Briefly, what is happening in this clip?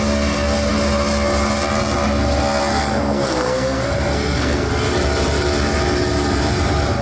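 Supercharged burnout car's engine held at high revs while the rear tyres spin, with a noisy haze of tyre scrub. The revs dip briefly and climb back a few times.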